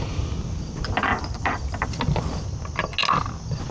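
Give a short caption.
Bolt of a Tikka T3x bolt-action rifle being worked after a shot.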